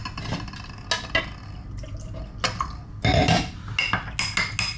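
A utensil stirring a cornstarch-and-water slurry in a container, clinking irregularly against its sides, with a quicker, louder run of clinks a little past three seconds in.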